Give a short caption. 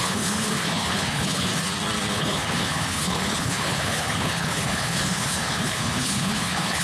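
Small youth dirt bike engines running and revving up and down as the young riders pass.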